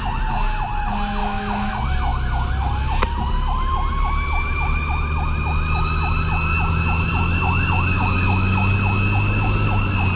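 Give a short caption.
Fire engine siren sounding while the truck drives.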